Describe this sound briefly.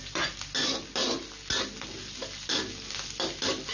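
Chopped vegetables sizzling in oil in a wok while a spatula stirs and scrapes them.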